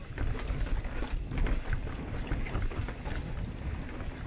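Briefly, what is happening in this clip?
Wind rumbling over a helmet-mounted camera's microphone during a fast mountain-bike descent on a rocky dirt trail, with the Rocky Mountain Slayer full-suspension bike's tyres rolling over dirt and rock and sharp knocks and rattles as it hits bumps.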